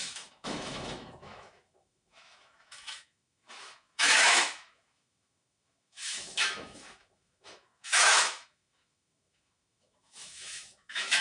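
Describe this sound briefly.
Sand being sifted through a hanging round wire-mesh sieve. It comes as separate rasping bursts, some as the sieve is shaken and some as shovelfuls of sand are tipped in, with short silences between.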